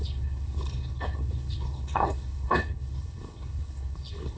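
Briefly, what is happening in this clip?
Wet chewing and lip smacking of a person eating rice and omelette by hand.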